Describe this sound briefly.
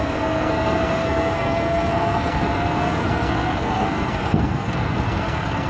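Maxxforce DT diesel of an International 4300 truck running steadily while hydraulics lower and raise its U-MAD truck-mounted attenuator.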